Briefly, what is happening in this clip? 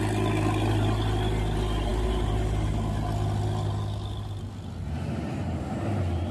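Heavy diesel trucks running close by on the road, their engines passing one after another.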